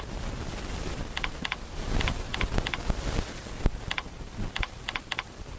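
Computer keyboard being typed on in short, irregular runs of key clicks, with one louder, deeper knock about three and a half seconds in.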